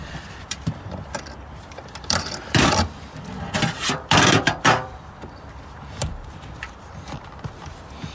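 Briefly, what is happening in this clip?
Socket ratchet tightening a rear-seat hinge bolt, clicking, mixed with metal tool clanks and knocks.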